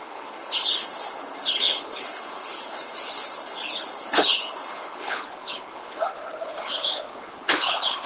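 Light, short strokes of a rake scratching through dry leaves, about one a second, with a sharp click about halfway through.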